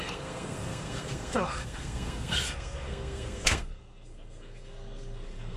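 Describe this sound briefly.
JCB telehandler's diesel engine idling steadily, with clicks and knocks as someone climbs into the cab.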